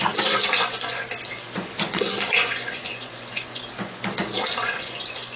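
Melted soy wax running from a wax melter's tap into a metal pouring pitcher cuts off suddenly about a third of half a second in. It is followed by a few faint drips and small clinks into the pitcher.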